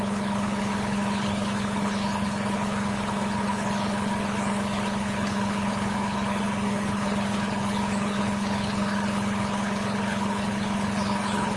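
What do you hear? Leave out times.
A steady low mechanical hum runs throughout.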